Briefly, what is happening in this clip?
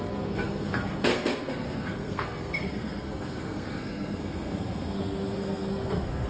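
Injection moulding machine running a pipe-fitting mould: a steady machine hum.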